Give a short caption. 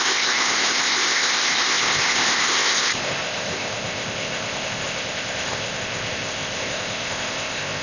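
Heavy rain and rushing floodwater, a steady noise throughout.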